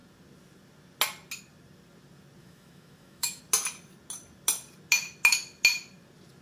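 Metal spoon clinking and scraping against a white ceramic bowl as ground-meat filling is scraped out. There are two clinks about a second in, then a quick run of about eight ringing clinks near the middle.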